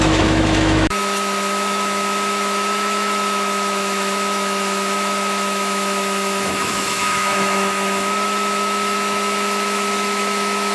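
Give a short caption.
Bobcat T300 tracked skid steer's turbo diesel engine running steadily under the operator.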